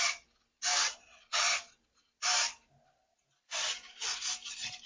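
Handling noise: about five short rustling, rubbing bursts as the small foam RC plane is turned over and back in the hands, with a busier run of rustles near the end.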